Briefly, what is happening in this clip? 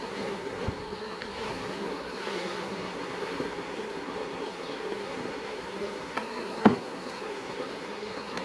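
Honeybees from an opened hive buzzing in a steady hum, with three sharp knocks of a metal hive tool against the wooden frames as they are worked.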